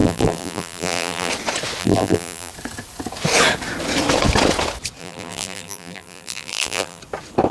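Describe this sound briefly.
Carpentry on timber studwork.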